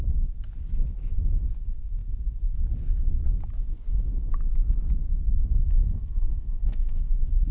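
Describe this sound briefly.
Wind buffeting the microphone: an uneven low rumble that rises and falls in gusts, with a few faint clicks.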